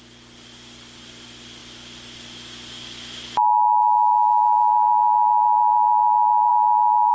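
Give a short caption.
Mock Emergency Alert System broadcast signal.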